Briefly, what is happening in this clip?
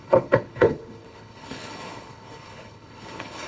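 Aluminium engine side cover of a Yamaha YBR 125 clacking and knocking against the crankcase as it is fitted by hand.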